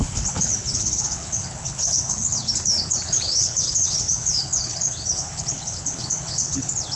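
A songbird singing a long, rapid run of high chirps and trills lasting several seconds, over steady outdoor background noise.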